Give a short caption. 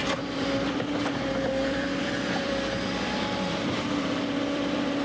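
Volvo EC140 crawler excavator's diesel engine running steadily while the machine works, its pitch wavering slightly now and then, with a few short knocks.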